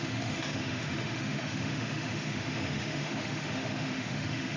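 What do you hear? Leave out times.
Steady fan-like motor hum, with a few faint metallic clicks of a steel slotted spoon against the kadai.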